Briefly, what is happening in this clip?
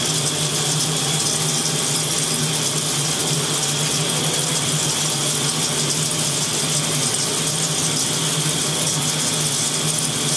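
Nakamura-Tome SC-450LL CNC lathe turning a long metal shaft.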